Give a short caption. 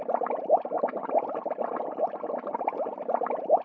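Steady bubbling, fizzing water noise of aquarium aeration.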